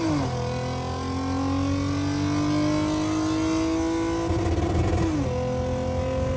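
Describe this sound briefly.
Toyota Mark X V6 engine at full throttle, heard from inside the cabin.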